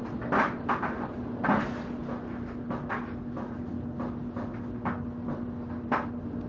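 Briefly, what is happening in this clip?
Newborn puppies suckling at their mother.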